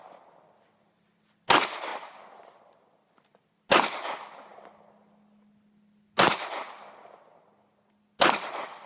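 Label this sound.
pistol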